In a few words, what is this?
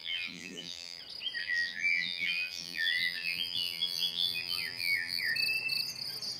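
cricket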